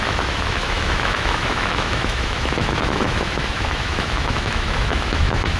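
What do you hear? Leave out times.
Steady rain falling on an umbrella held overhead, with many sharp drop ticks scattered through it, over a low wind rumble on the microphones.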